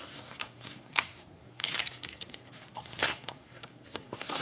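Paper banknotes and binder cash envelopes rustling and crinkling as they are handled, in several short rustles.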